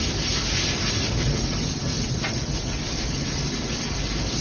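Steady hiss of steam escaping from an aluminium pressure cooker's vent after the flame is turned off, as the pressure falls on its own before the cooker can safely be opened.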